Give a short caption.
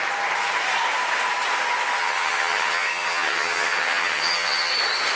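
Audience applauding steadily, without a break.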